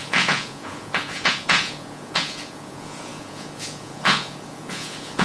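Chalk writing on a chalkboard: a dozen or so short, sharp taps and scratches of the chalk, unevenly spaced as each letter is formed, the loudest about four seconds in.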